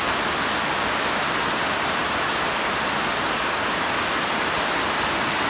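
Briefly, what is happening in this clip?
Heavy rain falling steadily, a dense, even hiss that keeps up without a break.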